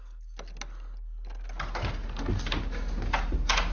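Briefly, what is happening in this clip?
Keys jangling and a door's lock and handle rattling as someone works the door from outside.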